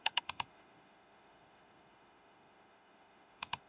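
Computer clicking: four quick clicks about a quarter second in, then two more near the end, over a faint steady hiss.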